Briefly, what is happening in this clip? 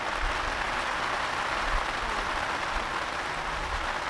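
Heavy rain pelting a tent, a dense steady hiss.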